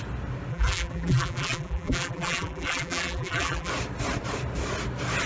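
A cloth rag rubbing gray stain into a rough pallet board in quick back-and-forth strokes, a dry swish with each stroke. Two dull knocks stand out about a second and a half and one and a half seconds in.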